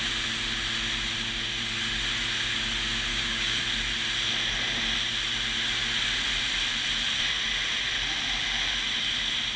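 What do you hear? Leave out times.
Motorcycle engine pulling away and accelerating, its pitch rising.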